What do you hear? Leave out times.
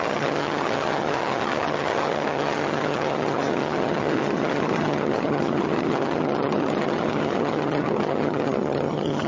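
Motorcycle riding at road speed.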